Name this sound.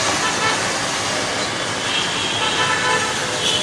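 vehicle horn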